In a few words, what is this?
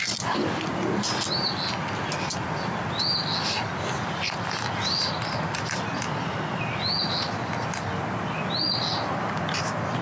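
bird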